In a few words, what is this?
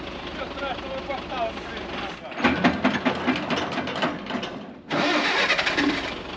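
truck engine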